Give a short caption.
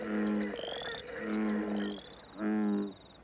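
Frogs croaking in chorus.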